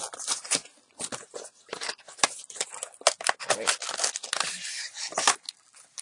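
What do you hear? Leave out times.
Cardboard and clear plastic packaging of a trading-card intro pack being torn and pulled open by hand.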